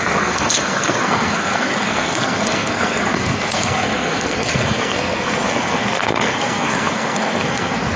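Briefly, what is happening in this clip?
Fish being worked onto split bamboo skewers by hand: a few scattered light clicks and knocks of the bamboo, over a steady rushing background noise.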